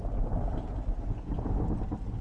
Thunderstorm and Heavy Rain - Malvern, Worcsestershire, UK
A thunderstorm with heavy rain that almost washed out my recording kit. Recorded with a Sound Devices Mix Pre 6 II and 2 Sennheisre MKH 8020s.
England, United Kingdom, 17 June 2020